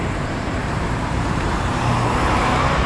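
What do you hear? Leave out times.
Street traffic: cars passing one after another, the tyre and engine noise swelling and fading several times.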